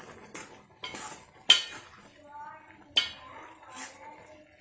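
A steel spoon clinking against the side of an aluminium pot while moist grated carrot halwa is stirred, with about five sharp clinks and soft scraping between them; the clink a little under two seconds in is the loudest.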